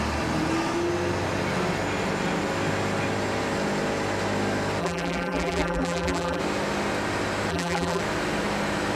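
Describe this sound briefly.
Tractor-driven circular sawmill running: the large circular blade spinning and cutting through a log as the carriage feeds it, over the steady drone of the tractor engine turning the flat-belt pulley.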